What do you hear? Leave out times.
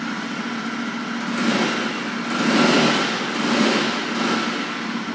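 Yezdi Roadster's 334 cc liquid-cooled single-cylinder engine idling steadily through its exhaust.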